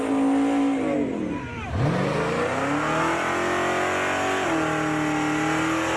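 Chevrolet El Camino SS drag car's V8 revving hard for a burnout, its rear tyres spinning and smoking. The revs sag and dip about one and a half seconds in, then snap up and hold high and steady.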